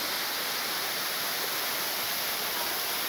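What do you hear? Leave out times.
Waterfall: a steady, even rush of water falling down a rock face and splashing.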